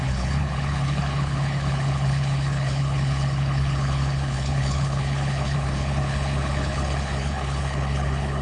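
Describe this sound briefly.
Heavy-equipment diesel engine running steadily.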